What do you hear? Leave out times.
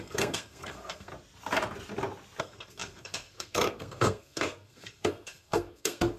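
Plastic front cover of a Mitsubishi ductless mini-split indoor unit being worked back onto the unit by hand: a run of sharp clicks, knocks and taps of hard plastic on plastic as it is pushed and snapped into place, with the cover being stubborn to seat.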